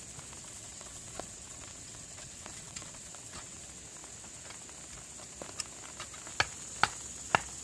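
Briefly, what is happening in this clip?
A steady high-pitched insect chorus, with a few scattered knocks.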